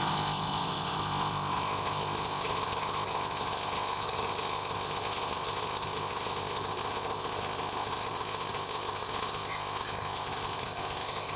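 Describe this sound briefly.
Allis-Chalmers HD-6 crawler dozer's diesel engine running steadily.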